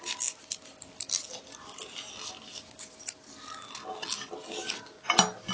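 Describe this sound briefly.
Rolled newspaper tubes and a woven paper petal rustling and crinkling in the hands as they are worked.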